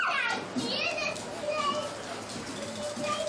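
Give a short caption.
Young children's voices: scattered high-pitched calls and babble without clear words, over a steady background noise.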